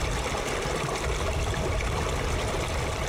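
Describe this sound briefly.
Small moorland stream trickling and running along a narrow channel through grass, a steady watery rush with a low rumble underneath.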